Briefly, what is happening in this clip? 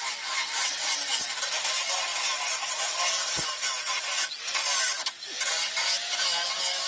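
Electric angle grinder grinding a steel knife blade cut from a tractor plough disc: a loud, steady grinding with the motor's whine wavering as the disc is pressed and eased.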